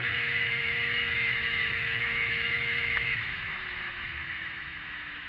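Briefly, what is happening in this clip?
1987 Arctic Cat Cougar snowmobile's two-stroke engine held steady at full throttle.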